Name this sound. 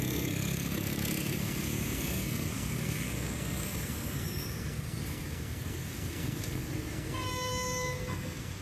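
train horn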